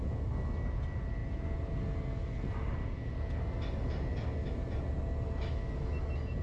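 An engine running steadily: a heavy low rumble with a constant hum over it, and a few faint ticks about four seconds in.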